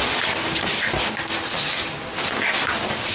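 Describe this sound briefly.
Two small dogs play-wrestling on a bed: scuffling and rustling of the fleece blanket in irregular bursts, with short scratches and a few soft thumps as they tumble.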